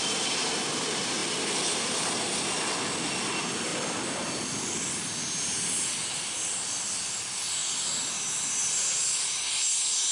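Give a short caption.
Delta Connection Embraer E175 regional jet's twin GE CF34 turbofans running as it rolls past on the runway.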